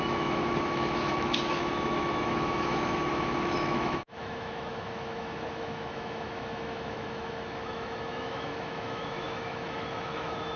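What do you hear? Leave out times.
Fire truck engine idling: a steady drone with a constant hum, broken by three short dropouts.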